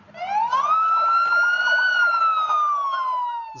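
Police car siren wailing: after a brief near-silent gap the tone climbs quickly, then rises slowly to a peak and slides slowly back down in one long sweep.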